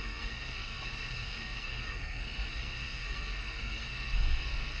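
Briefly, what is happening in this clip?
Steady background hiss with a low hum under it.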